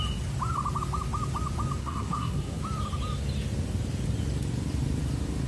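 Zebra dove (perkutut) cooing: a short phrase, then a run of about eight quick repeated notes, then another short phrase, over a steady low rumble.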